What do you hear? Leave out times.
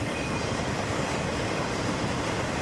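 CSX intermodal freight train's double-stack container cars rolling past close by: a loud, steady rumble of steel wheels on rail.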